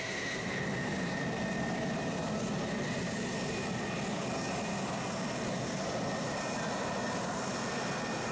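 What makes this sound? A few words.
jet engine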